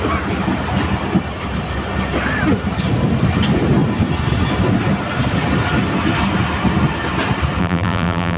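Pakistan Railways passenger coaches rolling past close by as the train pulls into the station, wheels rumbling and clattering on the rails.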